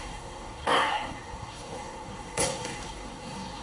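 Metal spoon knocking against the rim of a bowl to shake off flour: a sharp clink with a brief ring about a second in, another about 2.4 s in, and a faint tap near the end.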